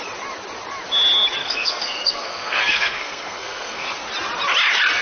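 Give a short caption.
Wild birds calling and chirping.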